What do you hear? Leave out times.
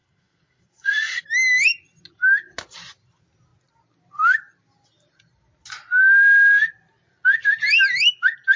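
Indian ringneck parakeet whistling a long series of mimicked whistles.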